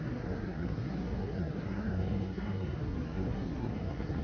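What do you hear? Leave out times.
Steady city street traffic: cars running along a multi-lane road, a continuous low rumble with no sudden events.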